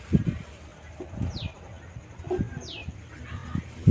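A bird gives two short whistled calls that fall in pitch, about a second and a half apart, over scattered low muffled bumps.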